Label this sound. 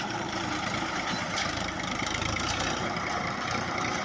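tractor engine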